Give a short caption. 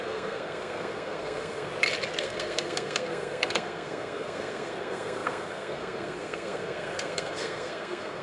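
Steady background hubbub of a busy hall.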